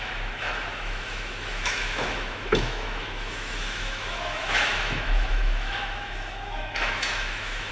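Ice hockey play close to the goal: skates scraping the ice and sticks and puck clacking, with a sharp knock about two and a half seconds in, the loudest sound, and a few more knocks later, over a steady low electrical hum.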